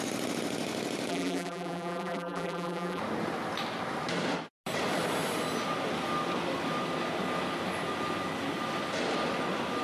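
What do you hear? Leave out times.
Construction-site noise: a steady din of machinery with scattered sharp metal clanks.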